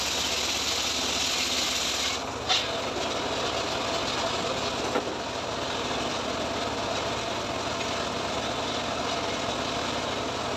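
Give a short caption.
Homemade engine-driven circular table saw ripping a teak log lengthwise, the blade cutting steadily through the wood over the running engine.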